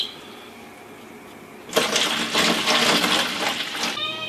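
Water splashing and sloshing into a steel stockpot for about two seconds, starting suddenly about two seconds in. A steady pitched tone with overtones starts near the end.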